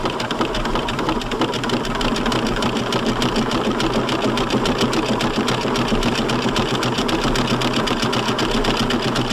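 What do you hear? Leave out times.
1901 Burrell agricultural steam traction engine running, with a fast, even clatter of exhaust beats and motion work.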